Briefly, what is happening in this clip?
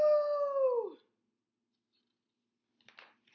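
A woman's voice acting out a big theatrical sneeze: a short rising "ah".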